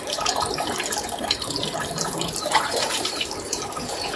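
Knife cutting raw chicken on a small wooden board: soft, irregular clicks and taps over a steady hiss.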